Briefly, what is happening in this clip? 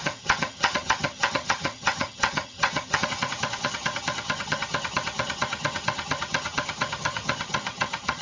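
Twin-cylinder Stuart 5A model steam engine running on compressed air, with rapid rhythmic exhaust chuffs and a steady mechanical knock that the owner puts down to the big end.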